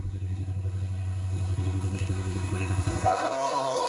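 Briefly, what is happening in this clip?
Indiana Rail Road diesel freight locomotive approaching and passing with its engine running, horn sounding four blasts (long, long, short, long), the grade-crossing signal.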